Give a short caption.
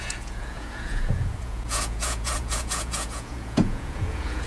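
Rubbing and scraping of hand-tool work.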